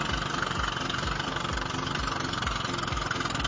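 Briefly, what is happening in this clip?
Small engine of a motorized outrigger boat running steadily under way, with water rushing and splashing along the hull.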